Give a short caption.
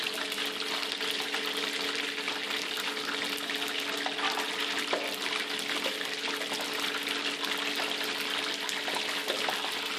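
Battered chicken lollipops deep-frying in a wok of hot oil: a steady sizzle and crackle of bubbling oil, with a steady low hum underneath.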